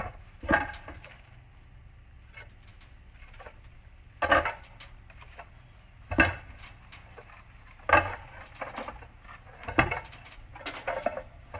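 Concrete barrel roof tiles clacking and clinking against each other as they are lifted off a pallet and set down on the roof: sharp, irregular knocks every second or two.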